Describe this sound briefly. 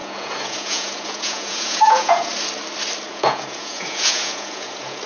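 Thin clear plastic bag rustling and crinkling as it is opened and handled, with a few sharper clicks and knocks.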